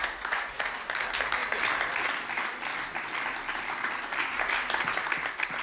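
Applause from the members of a parliament chamber at the end of a speech: a dense, sustained patter of many hands clapping, dropping away right at the end.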